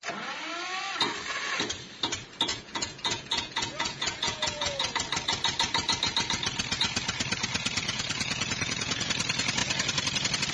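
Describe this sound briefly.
Tractor engine starting with a few slow, separate chugs that quicken into a steady run.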